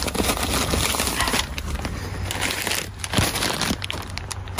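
Plastic bags and snack wrappers crinkling and rustling as they are handled and stuffed, with many small crackles.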